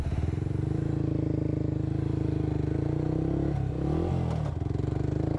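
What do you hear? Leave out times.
Motor vehicle engine running loud and steady.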